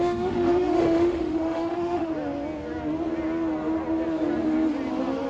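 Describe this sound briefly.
Autograss racing car engines running hard around the track, their note rising and falling as the drivers get on and off the throttle through the bends.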